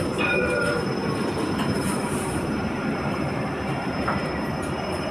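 Light-rail tram running, heard from inside the car: a steady rumble of wheels on rails with a faint high whine, and a brief light wheel squeal about half a second in.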